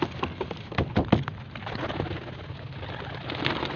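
Racing pigeons bursting out of a release crate and taking off: a clatter of flapping and clapping wings, loudest about a second in.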